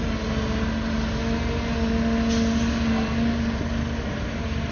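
Heavy diesel dump truck engine running as the loaded truck drives slowly: a steady low rumble with a held hum over it that stops about four seconds in.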